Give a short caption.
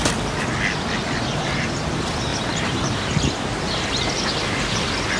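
Mallard ducks quacking and calling on the water, scattered calls over a steady background hiss.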